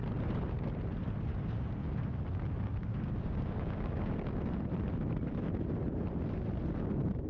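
Freefall wind rushing over and buffeting the microphone of a skydiver's helmet or body-mounted camera: a loud, steady, low rumbling roar of air.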